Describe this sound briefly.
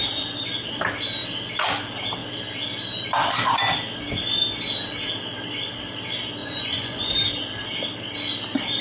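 Wire whisk stirring thick carrot-cake batter in a glass bowl, the wires clinking against the bowl. A few single knocks come first.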